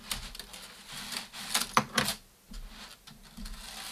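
Irregular light clicks and rustles of a thin chain necklace being handled and untangled, with a few soft knocks on the table.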